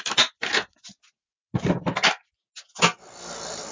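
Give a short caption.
A string of short knocks, clicks and clunks as a wooden tool-chest crate is handled, carried and set onto an e-bike's rear cargo rack.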